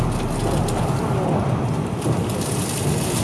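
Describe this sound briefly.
Steady rushing noise with a low rumble underneath.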